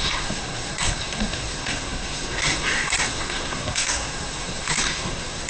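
About eight sharp clicks from working a computer at a desk, irregularly spaced, roughly one every half second to a second, over a faint steady low hum.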